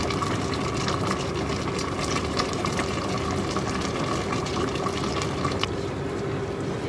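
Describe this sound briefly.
Liquid seasonings poured from bottles into a metal measuring spoon and tipped into a stainless steel pot, with small clinks of the spoon against the bottle and pot, over a steady kitchen hum.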